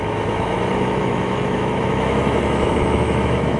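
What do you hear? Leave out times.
Detroit Diesel Series 60 diesel engine of a 2001 MCI D4000 coach, heard from on board, idling steadily.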